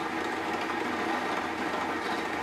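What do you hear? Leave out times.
Wood lathe motor running with a steady hum while a hand chisel scrapes and cuts a spinning wooden finial.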